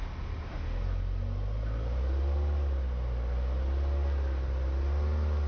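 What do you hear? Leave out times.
Vehicle driving along a road: engine running under way over a heavy low rumble of road and wind noise.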